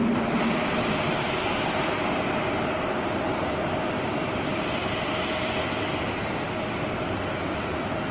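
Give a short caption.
Jet aircraft engines running at an airport: a continuous roar with a steady high whine.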